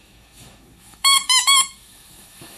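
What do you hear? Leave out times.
Squeaker inside a plush tiger dog toy squeezed by hand.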